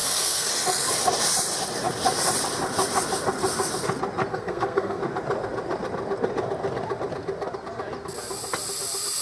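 Miniature steam locomotive pulling away, its exhaust beating in quick chuffs over hissing cylinder drain cocks, fading as it goes. About two-thirds of the way through, a steady, louder hiss of steam takes over, escaping from a standing miniature steam locomotive.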